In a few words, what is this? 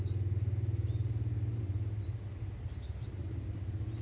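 engine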